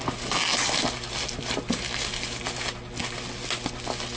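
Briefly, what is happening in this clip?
Bubble wrap and cardboard packaging being handled and pulled apart by hand, crinkling and rustling with scattered small clicks.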